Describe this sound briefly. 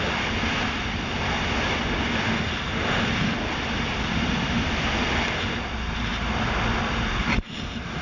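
Loud, steady rush of freefall wind buffeting the camera's microphone, with brief dropouts.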